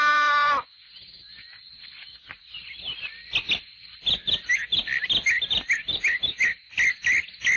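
A voice calls out in a long held shout, then a run of short, high, bird-like chirps repeats about two to three times a second, with faint clicks between them.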